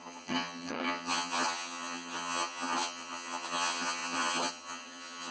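Bubble wrap crinkling and crackling in the hands as a small wrapped parcel is handled and unwrapped. The rustles are irregular, with a sharper crackle about half a second in.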